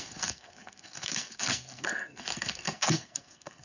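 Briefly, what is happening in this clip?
A cardboard box being slit open with a small knife: irregular scraping and tearing of packing tape and cardboard.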